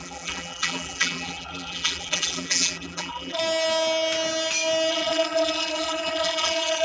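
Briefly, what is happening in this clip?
Diesel locomotive horn blown in long, nearly unbroken blasts on one steady pitch as the train approaches and passes.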